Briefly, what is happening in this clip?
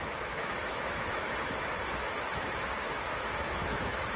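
Waterfall rushing and splashing steadily, with a deep rumble swelling now and then underneath.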